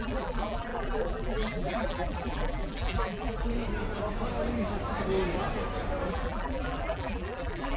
cologne, krebsgasse, eisladen unter vordach
lebhafter betrieb am eiscafe, nachmittags
spezielle akustische verdichtung da unter grossem vordach gelegen
soundmap nrw: social ambiences/ listen to the people - in & outdoor nearfield recordings
2 August 2008